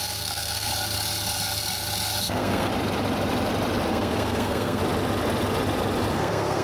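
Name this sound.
engine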